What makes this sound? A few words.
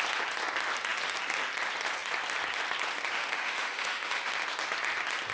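audience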